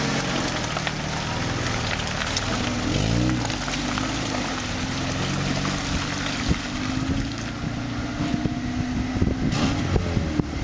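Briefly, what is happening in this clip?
Vauxhall Frontera 4x4's engine revving up and down as it drives forward through deep mud, over a steady hiss.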